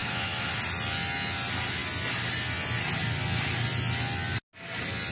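Electric hair clippers buzzing steadily as they shave a head close. About four and a half seconds in, the sound drops out completely for a moment, then the buzz returns.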